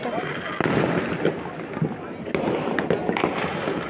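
Firecrackers going off in the surroundings: scattered sharp cracks over a steady background hiss, one about a second in and a quick cluster of several in the last second and a half.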